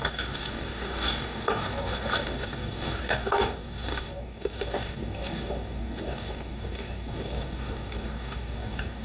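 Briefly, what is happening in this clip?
Beef rib pieces with chopped tomato and bell pepper sizzling as they are sautéed in a pressure cooker pot, stirred with a silicone spatula that scrapes and knocks against the pot side now and then.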